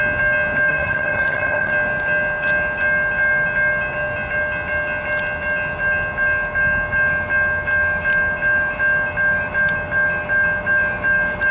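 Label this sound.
crossing bell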